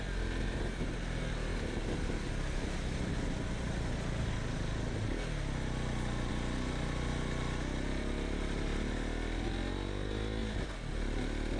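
BMW sport motorcycle's engine running under way over a rough, slippery track, mixed with wind and road noise. Its revs rise and fall with the throttle, climbing again about nine and a half seconds in.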